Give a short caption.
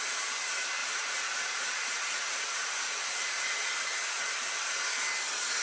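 Handheld hair dryer running steadily to blow-dry wet paint: an even rush of air with a faint steady whine, swelling slightly louder a couple of times.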